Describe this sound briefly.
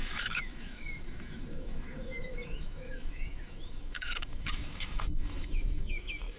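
Outdoor ambience of small birds chirping and trilling.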